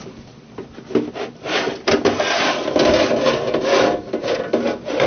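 The outer case of a Rigol DP832 bench power supply being slid off its chassis: a rubbing, scraping sound that starts after a couple of small clicks and grows louder about three seconds in.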